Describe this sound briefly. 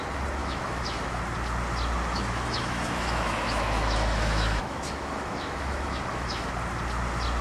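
Outdoor city ambience: a steady traffic hum with many short, high chirps.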